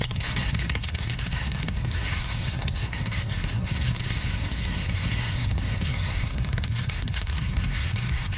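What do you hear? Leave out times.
Electric arc welding on steel.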